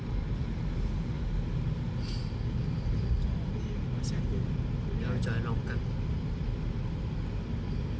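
Steady low rumble of a car driving on a snow-covered road, heard from inside the car: tyre and engine noise. A couple of faint clicks and brief murmured voices sit under it midway.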